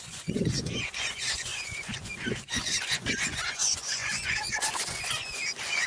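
Caught field rats squealing in wire-mesh cage traps, amid the clink and rattle of the wire traps being handled over a larger holding cage.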